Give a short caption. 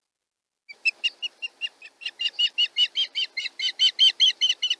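Osprey calling.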